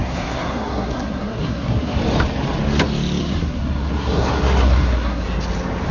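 A motor vehicle engine running with a steady low rumble, growing louder about five seconds in, with one sharp click about three seconds in.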